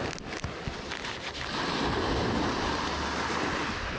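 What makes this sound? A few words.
sea waves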